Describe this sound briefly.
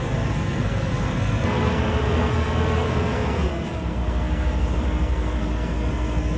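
A heavy dump truck driving on a rough dirt haul road, heard from inside its cab: a steady engine drone over low rumble.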